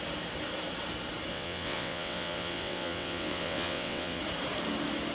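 CNC drilling head's spindle running with the bit drilling into sheet metal, a steady mechanical drone with faint wavering tones.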